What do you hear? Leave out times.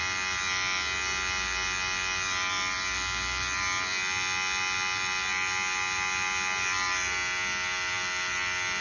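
Wahl electric hair clipper running with a steady hum, its blade cutting close into short hair to blend a fade.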